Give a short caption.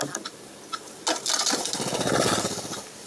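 Small birds working the wire-cage feeders.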